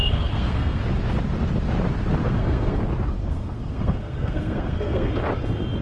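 Wind buffeting the microphone of a moving motorcycle, with engine and road noise running underneath. A brief horn note sounds near the start.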